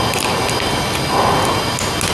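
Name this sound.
butane torch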